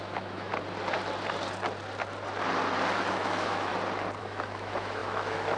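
A runner's footfalls on a paved road, crisp steps about three a second, over a steady low hum. From about midway a broad rushing noise swells up and covers them.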